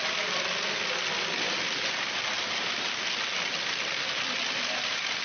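Model freight train rolling past at close range: the steady running noise of its wagons' wheels on the track.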